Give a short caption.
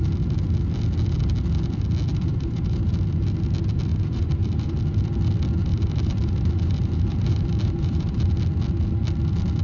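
Steady engine and road noise of a moving car, a loud low rumble with a faint steady hum over it.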